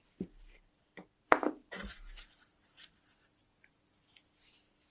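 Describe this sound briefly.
Gloved hands handling and pressing a piece of damp leather around a metal form on a wooden workbench: scattered soft rustles and clicks.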